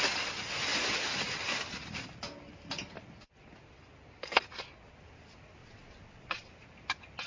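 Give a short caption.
Knife chopping vegetables against a plate.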